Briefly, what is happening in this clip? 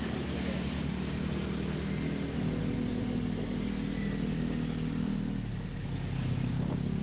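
Motor scooter engines running while riding in a stream of motorcycle traffic.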